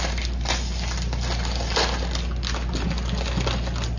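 Thin plastic snack bag crinkling as it is pulled open by hand, with one sharper crackle about two seconds in.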